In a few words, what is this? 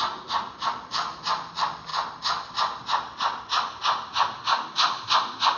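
model locomotive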